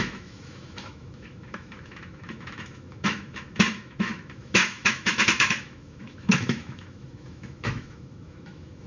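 Scattered sharp plastic clicks and knocks, with a quick cluster of them about five seconds in, from the Dyson Ball Animal 2's dust bin being handled.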